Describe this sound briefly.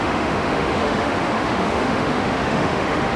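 Steady road traffic noise, an even hum with no distinct passing vehicle or other event.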